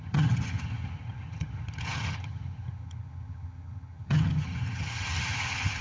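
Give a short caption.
Aerial fireworks shells bursting overhead: about eight loud booms at uneven intervals, each trailing off in a rolling echo.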